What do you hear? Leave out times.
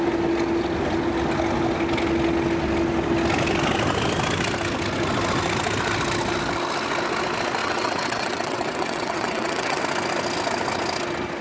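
British Rail Class 37 diesel locomotive's English Electric V12 engine working hard, heard from the cab window as it pulls away.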